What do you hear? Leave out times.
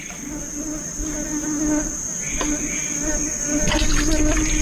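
A steady high-pitched insect drone.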